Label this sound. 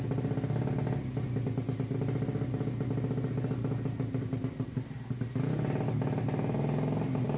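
motorcycle engine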